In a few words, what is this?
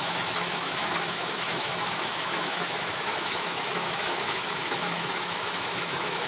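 waterfall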